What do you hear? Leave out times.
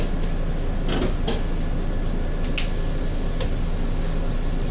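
Bus engine and road noise heard from inside the moving bus, a steady low rumble.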